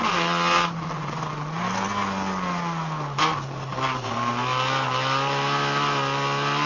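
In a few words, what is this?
car engine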